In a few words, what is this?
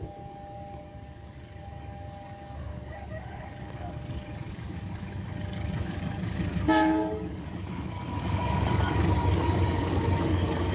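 train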